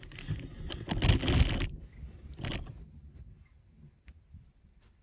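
Insects chirping outdoors, a short high chirp repeating about three times a second. A louder rustling noise covers the first two seconds, with a shorter one soon after.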